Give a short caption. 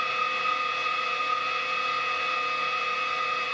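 Vertical milling machine running steadily as an end mill cuts along the side of a slot in a metal block, widening the slot. It is an even, unbroken machine sound with several steady tones over a hiss.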